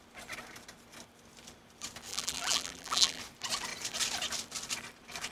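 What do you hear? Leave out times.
Scissors snipping through large sheets of brown pattern paper, with the paper rustling and crackling as it is cut and handled.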